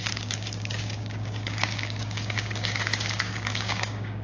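Chewing a crunchy snack close to the microphone: a quick run of small crackling crunches that stops about three and a half seconds in.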